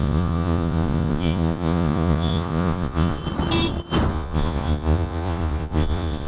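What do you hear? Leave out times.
Yamaha FZ-V3's 150 cc single-cylinder engine running as the motorcycle moves off and rides on through traffic, under a heavy low rumble of wind on the helmet-mounted microphone.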